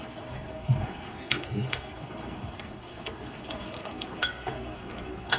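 Cutlery clinking and scraping on plates: a scatter of light metallic clinks and taps, some with a short ring, the brightest about four seconds in.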